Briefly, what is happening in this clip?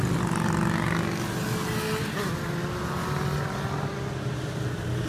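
Police escort motorcycles and cars passing with their engines running steadily.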